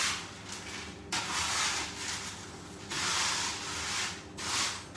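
A spatula scraping and turning partly baked granola of oats, seeds and chopped hazelnuts on a baking tray, the dry mixture rustling: four scrapes of uneven length.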